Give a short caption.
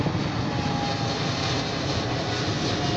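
Boeing 777-200ER's twin GE90 turbofan engines at climb power as the jet climbs out and moves away.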